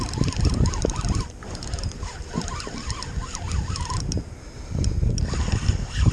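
Spinning reel being cranked as a fish is reeled in. It gives a whirring tone that wavers up and down repeatedly and pauses briefly about one and a half seconds in. Wind rumbles on the microphone throughout.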